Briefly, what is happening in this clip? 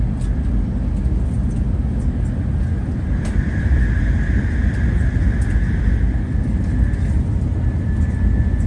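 Tokaido Shinkansen train running at speed, heard inside the passenger car.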